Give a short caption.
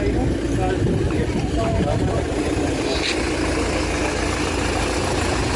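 Busy outdoor market ambience.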